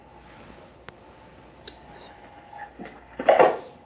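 A serving spoon putting rice onto a ceramic plate: a few faint clicks, then a short, loud clatter of the spoon against the plate about three and a half seconds in.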